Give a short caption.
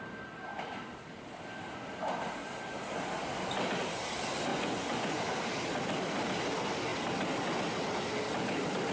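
Kintetsu limited express train passing through the station without stopping.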